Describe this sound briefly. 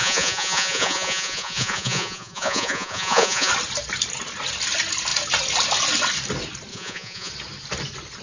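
Water sloshing and splashing as hands work and lift wet laundry in the soapy wash tub of a twin-tub washing machine, with dripping as clothes come out of the water.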